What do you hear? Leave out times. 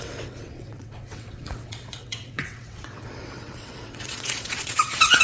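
Basset hound puppy scuffling on a hardwood floor and mouthing her toys.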